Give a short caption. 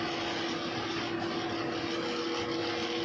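Corded electric pet hair clipper running with a steady hum as it shears through a dog's long coat.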